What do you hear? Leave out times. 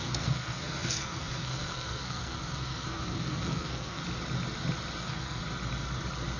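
Tap water running steadily into a sink full of soap suds, with the foam fizzing.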